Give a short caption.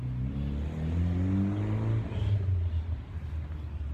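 A car engine driving by close at hand.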